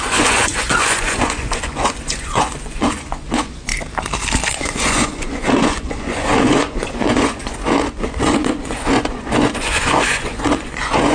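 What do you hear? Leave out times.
Close-miked crunching and chewing of passion-fruit shaved ice, one mouthful after another, with many short crackles. Between mouthfuls, a metal spoon digs into the ice.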